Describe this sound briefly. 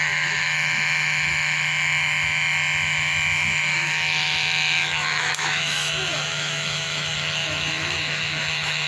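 Cordless electric hair clipper running with a steady buzz as it trims the hair at the back and sides of a head, its tone changing briefly a couple of times.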